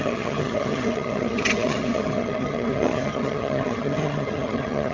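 Steady low hum of a fan with one faint steady tone in it, and a few faint clicks, one about one and a half seconds in and one about three seconds in.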